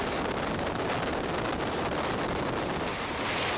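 Loud, steady wind buffeting the microphone on a motorboat under way, mixed with the rush of the boat running over choppy water.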